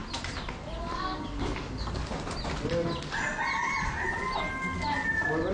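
One long call of about two seconds, beginning a little past halfway through, held level and then falling away at the end, in the manner of a farmyard bird's crow.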